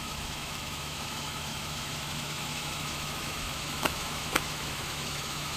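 A vehicle engine idling steadily with a low, even hum, broken by two sharp clicks about half a second apart a little past the middle.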